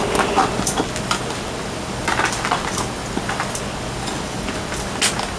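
Scattered faint clicks and taps from pet rats nosing and pawing at the wooden blocks of a treat puzzle toy, with one sharper click near the end.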